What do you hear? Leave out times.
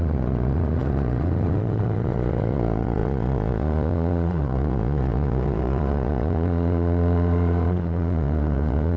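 Stock exhaust of a 2022 Honda XRE 300 Rally's single-cylinder four-stroke engine heard while riding, its note dropping and rising abruptly several times.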